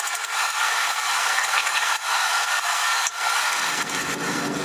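Sped-up blacksmithing at the anvil on hot steel: a dense, steady hiss and rattle of fast-run hammer and tool noise, with a lower layer of sound joining near the end.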